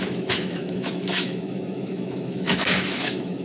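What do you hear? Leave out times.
Small kitchen knife chopping leafy greens against a plate.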